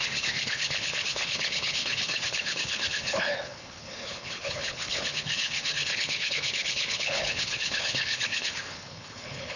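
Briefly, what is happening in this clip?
Hand-drill friction fire: a wooden spindle twirled fast between the palms, grinding into a wooden fireboard with a rapid, rhythmic rubbing.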